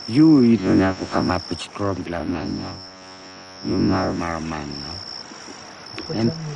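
An insect chirping in short, high pulses about once a second, evenly spaced, under a man talking in a non-English language in three spells.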